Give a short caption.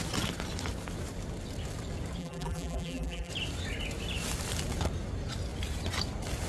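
Small birds chirping in quick, repeated twittering runs, with a few sharp knocks and rustles of twigs as the camera is pushed against the nest, over a low rumble of wind and handling noise.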